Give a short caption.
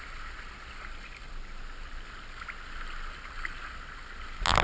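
Underwater ambience heard through an action camera's waterproof housing during a spearfishing dive: a steady muffled wash of water. A few sudden loud bursts of rushing noise break through it.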